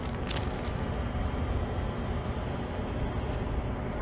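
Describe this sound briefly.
Steady low rumble of idling diesel engines on the LORAM maintenance-of-way crosstie train, with a few brief hisses.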